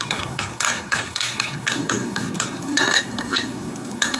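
Metal spoon scraping and tapping mayonnaise out of a cup into a bowl: a quick run of sharp clicks and clinks that thins out over the second half.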